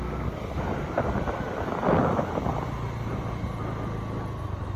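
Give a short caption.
A road vehicle's engine running steadily as it drives along a village road.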